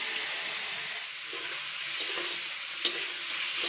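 Cubed paneer sizzling as it fries in hot ghee in a kadai, with a metal spatula clicking against the pan a few times in the second half.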